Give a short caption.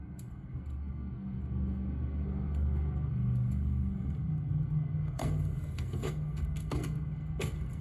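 Unpacking a cardboard box: cut plastic packing straps pulled away and cardboard flaps opened, with scattered sharp clicks and knocks over a steady low rumble.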